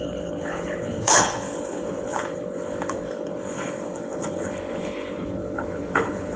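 A steel plate clinks sharply once about a second in and again near the end, with a few faint taps between, as bread and fingers touch it. A steady low hum runs underneath.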